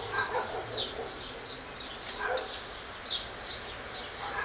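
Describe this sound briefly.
Birds singing.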